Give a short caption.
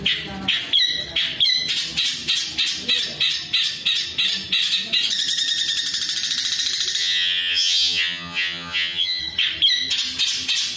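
Caged long-tailed shrike singing loudly and almost without pause: long runs of rapid chattering notes mimicking the calls of fighting sparrows, broken by a few short gaps.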